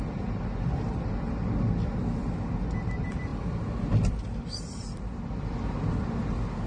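Road and engine noise heard inside a car cabin at expressway speed: a steady low rumble, with a single thump about three and a half seconds in.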